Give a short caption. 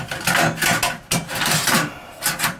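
Metal clinking and clanking as the perforated steel strapping around an electric water heater tank is unfastened with a hand tool and pulled free.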